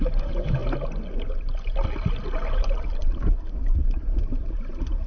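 Underwater water noise at the camera: a steady rush of moving water, with scattered small clicks and crackles and a louder gush of water near the end.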